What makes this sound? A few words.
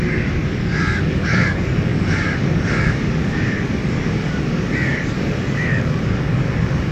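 animal call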